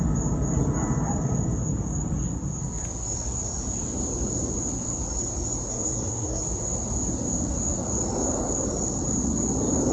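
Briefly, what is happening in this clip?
Twin-engine jet airliner passing overhead.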